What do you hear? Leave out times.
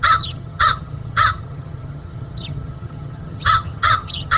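A crow cawing in runs of three to six short caws, again and again.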